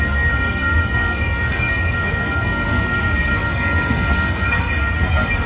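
Pan Am Railways freight train running past a grade crossing: a steady low rumble with constant high-pitched ringing tones above it.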